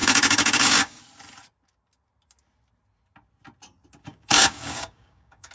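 A socket tool spinning a 14 mm bolt loose: a loud, fast, even rattle for about a second and a half, then a few small clicks of metal handling and a second short burst about four and a half seconds in.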